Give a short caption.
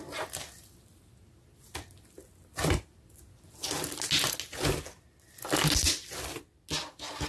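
Hands squeezing, poking and stretching dried bubbly slime made of glue, foam and liquid foam soap. The slime crackles and pops in short irregular bursts as its dried skin and air bubbles break.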